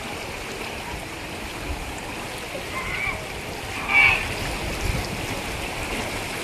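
Water running steadily along a concrete channel, a constant rushing hiss. About halfway through, a person's voice gives a brief shout.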